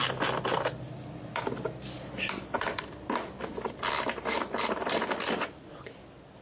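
Irregular metallic clicks and rattles from a small hand tool and bolts as the bolts holding a lawnmower engine's recoil starter housing are slackened off and taken out; the clicking dies down near the end.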